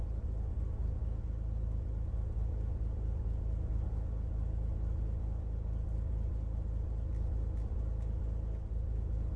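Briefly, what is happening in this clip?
Beechcraft G36 Bonanza's six-cylinder Continental IO-550 engine and propeller idling steadily, a constant low drone heard from inside the cockpit.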